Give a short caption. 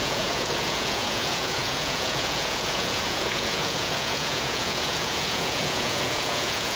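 Heavy rain pouring steadily onto a street and parked cars, an even hiss.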